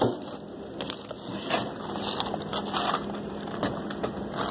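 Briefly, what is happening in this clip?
Rustling and crinkling at a plastic kitchen trash can.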